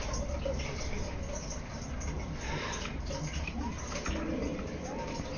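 Pencil point scratching and tapping faintly against a metal fender bracket and chassis rail as it marks the drill holes: soft scattered light ticks.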